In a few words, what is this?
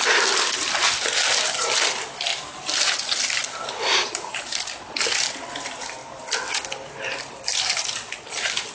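rustling branches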